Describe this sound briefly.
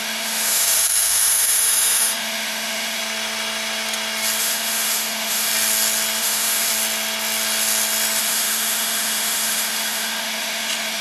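Wood lathe motor humming steadily while a gouge cuts into a spinning elm disc.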